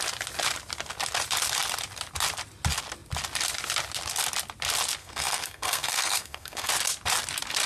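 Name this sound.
paper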